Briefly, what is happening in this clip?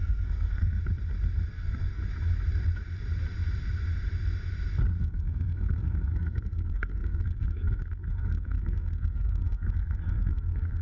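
Loud rushing airflow and low rumble inside the cockpit of a single-engine light aircraft gliding with its engine dead, a failure put down to a suspected vapour lock in the fuel lines, through the forced landing on a sandy river bank.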